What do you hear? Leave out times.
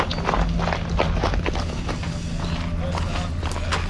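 Indistinct background voices over a steady low rumble, with scattered clicks and knocks.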